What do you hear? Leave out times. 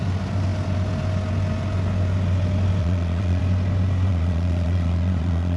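Kubota rice combine harvester running steadily as it cuts and threshes rice, a constant low engine drone.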